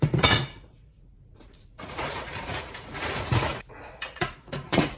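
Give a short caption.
A clear plastic bag rustling as it is pulled off, with the aluminium boom and elements knocking on a wooden worktop and metal U-bolts, nuts and a mounting bracket clinking as they are set down. The sound comes as separate knocks and clanks, between longer spells of rustling.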